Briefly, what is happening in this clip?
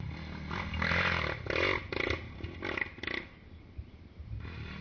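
Motocross bike engine running at low revs, heard through the bike-mounted camera.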